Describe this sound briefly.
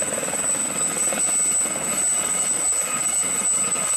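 Aérospatiale Gazelle SA341F2 helicopter running on the ground: the Turbomeca Astazou IIIC2 turbine gives a steady high whine over the rotor noise.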